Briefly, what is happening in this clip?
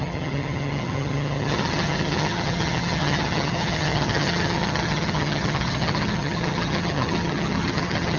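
Kubota DC-105X rice combine harvester's diesel engine running steadily under load while it works through a muddy paddy.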